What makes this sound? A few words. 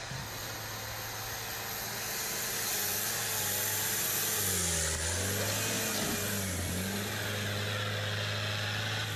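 truck engine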